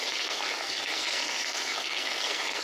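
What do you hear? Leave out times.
A piece of rohu fish head frying in hot sunflower oil in a karahi.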